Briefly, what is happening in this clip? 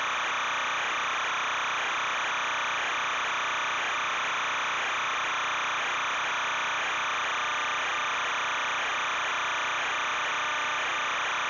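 Steady hiss with a high whine that wavers slightly in level throughout.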